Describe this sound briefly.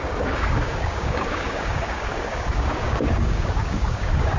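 Wind buffeting the camera microphone on a sailing canoe under way, a gusty low rumble over water splashing and rushing along the hull.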